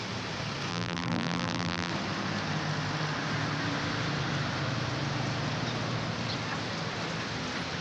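Street traffic: a steady wash of passing cars and motorbikes, with a vehicle engine's low hum coming up for a few seconds. A short, sharp hiss sounds near the end.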